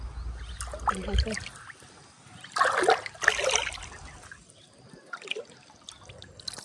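Water sloshing and trickling as hands grope along the bottom of a shallow pond for snails. The loudest splashing comes in two bursts about three seconds in, with fainter sloshes before and after.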